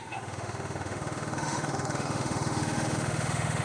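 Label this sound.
motorcycle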